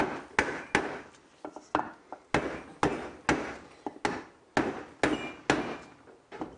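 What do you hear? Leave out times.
Hammer blows on a wooden block held over a cylinder liner, driving the interference-fit liner down into a BMW N20 aluminium engine block.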